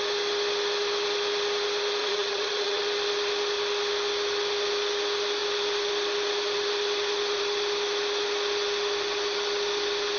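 Cordless drill spinning a WorthyTool vacuum-brazed diamond hole saw, held upright under load and grinding through ordinary ceramic tile: a steady whine over a hissing grind. Near the end the drill stops with a few sharp clicks as the tile cracks through.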